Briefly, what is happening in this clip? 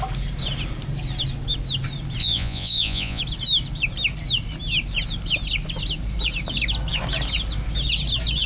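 A flock of young chickens peeping without pause, many short falling chirps overlapping one another.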